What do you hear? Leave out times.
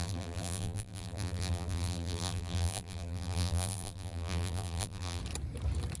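Kitchen scissors cutting through the crisp, blistered skin of roast pork belly: an irregular run of sharp crunchy crackles and snips, over a low steady rumble.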